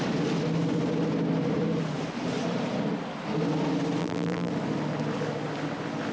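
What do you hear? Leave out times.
A motor yacht's engine running with a steady drone.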